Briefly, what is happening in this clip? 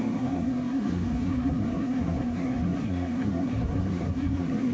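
A longboat's outboard motor running steadily at cruising speed, a constant loud drone.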